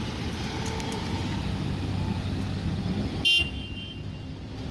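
Low, steady rumble of small cars running at low speed, cut by one short, loud horn beep about three and a half seconds in.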